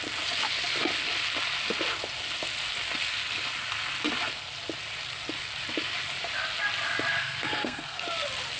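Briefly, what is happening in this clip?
Crispy pork pieces and basil leaves sizzling in a frying pan while a metal spatula stirs them, with sharp clicks as the spatula strikes the pan.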